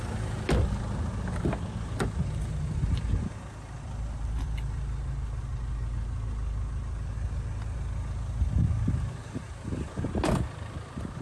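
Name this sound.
car door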